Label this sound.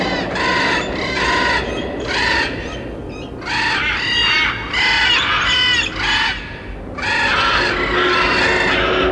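bird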